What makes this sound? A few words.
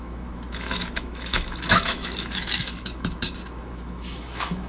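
bar tweezers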